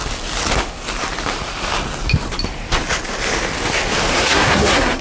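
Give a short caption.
Nylon stuff sack rustling and crinkling as smaller gear bags are stuffed into it and it is lifted and handled.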